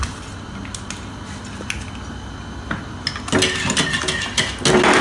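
A few faint clicks, then from about three and a half seconds in, a hand whisk beating eggs, sugar, lemon juice and yogurt in a glass bowl: a fast rattle of the whisk against the glass, loudest near the end.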